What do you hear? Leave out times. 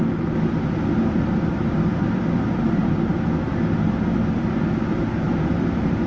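Steady low drone of a Boeing 777-300ER's GE90-115B turbofans and airflow heard inside the cabin, holding the same pitch and level with no spool-up.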